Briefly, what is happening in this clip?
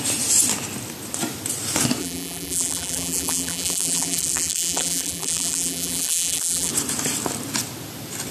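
Tape-covered paper envelopes and paper cutouts being handled: irregular, quiet rustling and crinkling.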